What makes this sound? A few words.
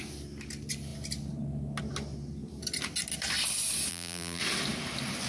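sprinkler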